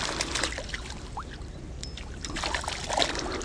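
Light splashing and trickling water with scattered small clicks and rustles.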